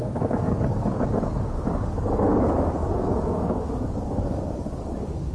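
Floodwater torrent rushing down a steep hillside channel: a dense, steady rush of water that swells for about a second midway.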